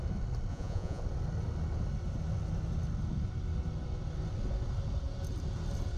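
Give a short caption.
Motorcycle in motion on the road: a steady, loud, low rumble of engine and road noise with wind on the microphone.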